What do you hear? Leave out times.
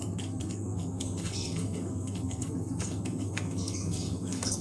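Potato-onion pakora batter frying in hot oil in a frying pan: a light, irregular crackle of many small pops and spits, over a steady low hum.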